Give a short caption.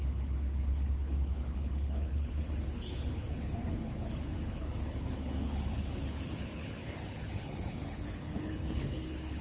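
Road traffic passing close.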